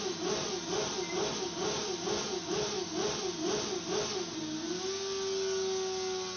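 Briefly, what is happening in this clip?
Suzuki GSR 600 inline-four, fitted with a de-baffled Devil exhaust and no catalyst, running at high revs on a dyno.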